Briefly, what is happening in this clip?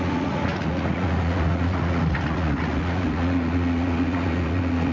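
Volvo crawler excavator's diesel engine running steadily at working speed as the arm and bucket dig, with a few short knocks and scrapes from the bucket in soil and stones.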